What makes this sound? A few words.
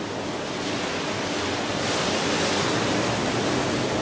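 rushing noise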